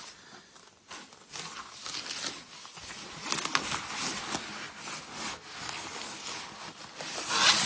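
Nylon fabric of a soft carry case rustling and scraping as a hardback book is slid into it and the flap is handled, with scattered soft clicks; it grows louder near the end.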